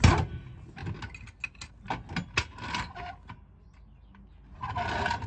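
Red hydraulic trolley jack being lowered and pulled out from under a car: a run of metallic clicks and knocks from the jack and its handle, then a short scraping rasp near the end as the jack rolls across the concrete.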